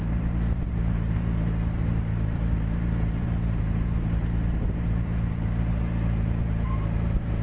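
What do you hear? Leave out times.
Motorboat engine running steadily at an even speed, a low hum of several unchanging pitches over a constant hiss.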